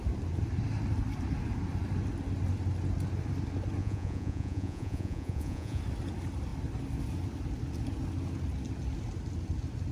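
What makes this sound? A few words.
motor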